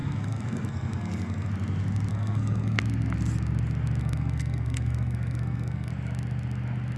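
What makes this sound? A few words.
engine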